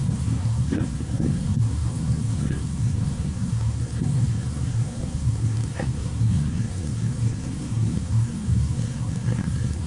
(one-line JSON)
{"title": "R. Maj. Sertório - Vila Buarque, São Paulo - SP, Brasil - Piezo em baixo da terra com água (3 minutos)", "date": "2018-06-21 11:00:00", "description": "Água sendo jogada sobre a terra, com piezo enterrado.", "latitude": "-23.55", "longitude": "-46.65", "altitude": "772", "timezone": "America/Sao_Paulo"}